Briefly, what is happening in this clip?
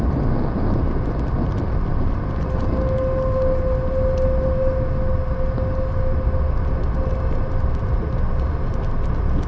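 Ambient cinematic score.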